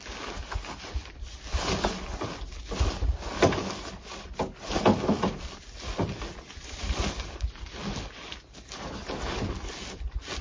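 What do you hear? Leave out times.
Rightline truck-bed tent's nylon fabric rustling and crinkling as a tent pole is threaded through its sleeve.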